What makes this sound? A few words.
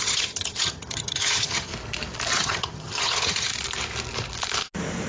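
slime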